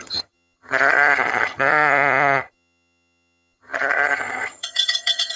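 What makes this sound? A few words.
sheep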